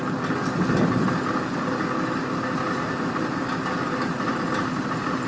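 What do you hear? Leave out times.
Heavy truck engine idling steadily while an end-dump trailer's steel box is lowered.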